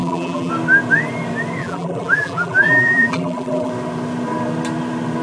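Whistling: a short run of quick, arching sliding notes, starting about half a second in and lasting a couple of seconds.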